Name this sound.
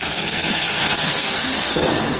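sizzling oil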